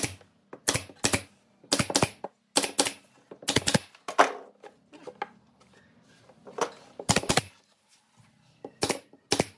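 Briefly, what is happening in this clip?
Pine boards being nailed onto a glued wooden box frame: a long run of sharp strikes, some in quick clusters, with a few short pauses.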